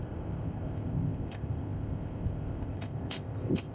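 A person eating chicken wing tips with chopsticks: a few sharp clicks close together near the end, over a steady low hum.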